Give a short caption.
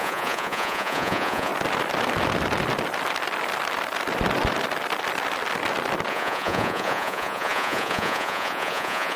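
Wind rushing over the microphone and road noise from a motorcycle riding at speed. The rush is steady.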